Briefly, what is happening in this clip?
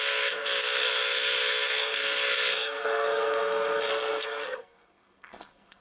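Hegner Multicut SE scroll saw running steadily and cutting across thin wooden strips.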